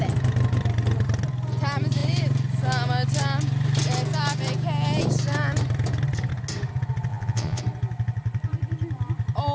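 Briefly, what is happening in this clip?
ATV engine running steadily as it tows a small trailer of passengers, a constant low drone.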